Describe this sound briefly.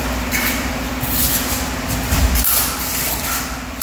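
Small-sword bout: scuffing footwork and several sharp clicks of the blades meeting, over a steady background hum.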